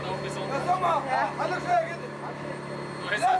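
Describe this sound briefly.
Voices.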